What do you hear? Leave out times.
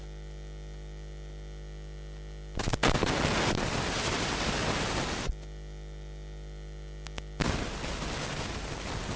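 Steady electrical mains hum from the sound system, a low buzz with many overtones.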